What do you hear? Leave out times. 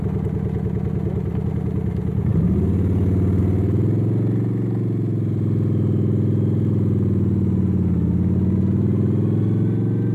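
Motorcycle engine running loud while riding.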